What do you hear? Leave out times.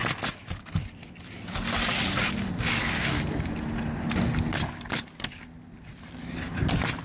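Pneumatic coil roofing nailer firing nails through asphalt shingles, several sharp shots in small clusters. Between the volleys comes a scraping sound as a shingle is slid into place on the roof.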